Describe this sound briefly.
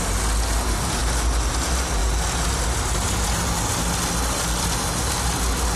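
Power Functions electric motors and plastic gearing of a motorized Lego Technic 8265 front loader running steadily, a continuous whirring hiss over a low rumble from the handheld camera.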